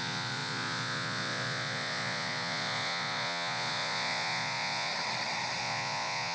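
ATR 72-600 turboprop's Pratt & Whitney PW127-series engines and propellers running steadily as the airliner taxis past at close range, a steady low propeller drone under a high engine whine.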